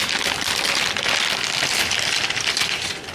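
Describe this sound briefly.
Plastic packaging crinkling as a small packet of spare drone propellers is handled and unwrapped, in two spells of dense crackling with a short pause between them.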